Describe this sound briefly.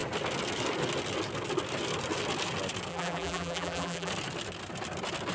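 Car driving in the rain, heard from inside the cabin: a steady rush of engine and wet-road noise with rain pattering on the windshield.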